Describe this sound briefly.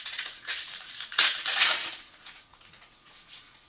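Foil trading-card pack wrappers (2015 Panini Prizm football) crinkling as they are torn open and crumpled.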